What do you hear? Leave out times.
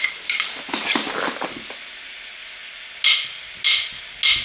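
A paintbrush working on a thin plastic bottle held in the hand.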